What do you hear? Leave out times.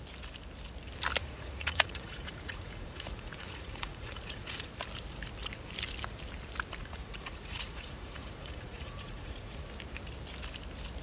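Hands working wet mud and sand: scattered soft pats and squelches.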